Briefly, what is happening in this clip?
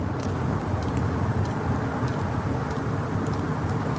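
Wood fire in a steel burn barrel crackling faintly, with scattered sharp pops at irregular intervals over a low steady rumble.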